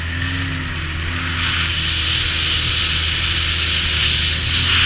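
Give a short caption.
2009 Arctic Cat Z1 Turbo snowmobile's 1,056 cc turbocharged four-stroke engine running under way, with a few tones rising and falling in pitch as the throttle changes.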